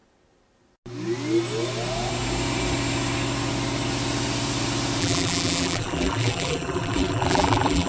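A motor-like machine whir cuts in suddenly about a second in, after near silence, and then runs loud and steady with a strong hum.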